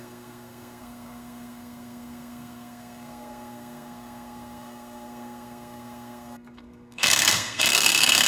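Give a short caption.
Milwaukee cordless impact wrench hammering on the screw of a puller to force a tight part out of a lathe tailstock.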